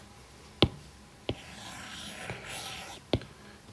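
A stylus tip tapping on a tablet's glass screen, three sharp taps about a second apart. A soft scratching stroke on the glass comes between them, from about two to three seconds in.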